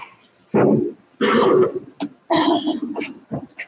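A person coughing: three short, sudden bursts about a second apart.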